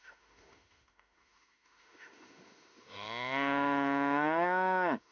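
Water buffalo mooing once, a loud call of about two seconds starting just past the middle, its pitch rising toward the end before it cuts off suddenly.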